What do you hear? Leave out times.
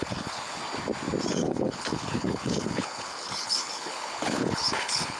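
Electric motor and gears of a radio-controlled rock crawler whining as it drives over grass and climbs rocks, with a few sharp knocks.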